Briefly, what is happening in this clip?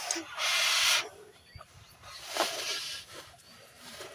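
Children blowing up rubber balloons by mouth: breathy puffs of air.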